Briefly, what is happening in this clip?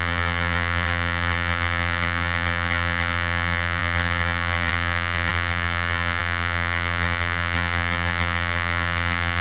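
Single-engine light aircraft's propeller engine running steadily in flight, a constant low drone with wind rushing hard over the outside-mounted camera's microphone.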